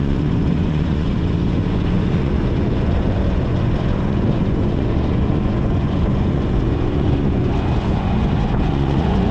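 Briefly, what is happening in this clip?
Harley-Davidson Sportster 1200 Custom's air-cooled V-twin engine running steadily at cruising speed, with wind and road noise.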